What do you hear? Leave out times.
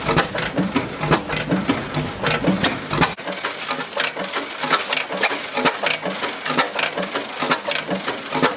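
1912 Reid 15 HP two-stroke oilfield engine running smoothly, with an even, repeating beat of sharp strokes.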